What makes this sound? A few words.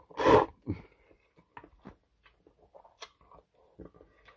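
person coughing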